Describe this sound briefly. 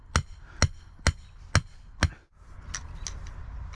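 Hammer driving a layout pin into the ground.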